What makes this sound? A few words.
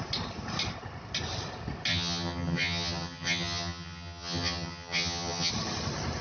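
knocking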